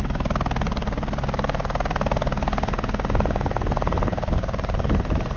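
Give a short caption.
Helicopter lifting off and climbing away: steady rotor thudding under a thin, high, steady whine.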